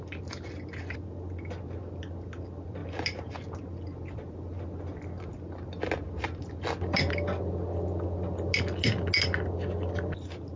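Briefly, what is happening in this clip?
A spoon clinking and scraping in a glass mug of Greek yogurt, with soft eating sounds.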